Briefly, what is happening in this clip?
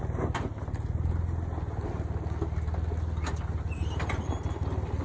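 Off-road 4x4's engine running steadily at low revs, with a few sharp knocks.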